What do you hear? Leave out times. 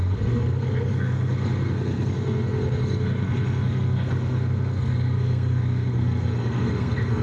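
Nova Bus LFS city transit bus heard from inside the cabin: the diesel engine and drivetrain run with a steady low drone.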